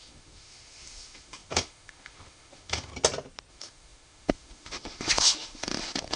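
Handling noise on a phone microphone: scattered knocks, clicks and rubbing as the phone is picked up and swung about and its lens is covered by a hand.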